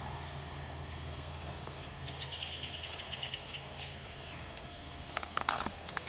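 Steady high-pitched drone of insects from the roadside forest over a low hum, with a quick run of chirps about one and a half seconds in and a few clicks later. Near the end the sound breaks off briefly and a louder steady noise comes in.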